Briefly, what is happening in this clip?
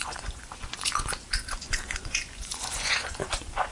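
Close-miked chewing of a mouthful of chicken biryani rice, with many quick wet clicks and crunches, while fingers squish and scoop the rice on the plate.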